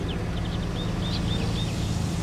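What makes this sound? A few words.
truck engine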